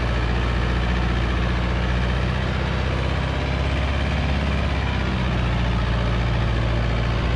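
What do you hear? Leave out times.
Farmtrac 6060 tractor's three-cylinder diesel engine running steadily under load as it pulls a disc harrow through soil.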